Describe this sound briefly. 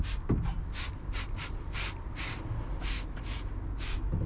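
Hand-pumped spray bottle of engine degreaser squirted over and over into a car's engine bay.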